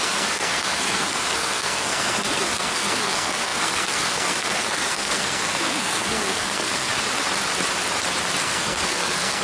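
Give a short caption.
Steady recorded rain, an even unbroken hiss, used as the masking layer of a subliminal audio track, with the affirmations mixed in underneath too faintly to make out.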